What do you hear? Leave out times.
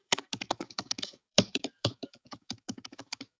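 Typing on a computer keyboard.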